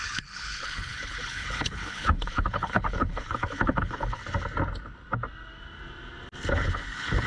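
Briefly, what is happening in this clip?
Caterpillar 299D3 compact track loader working.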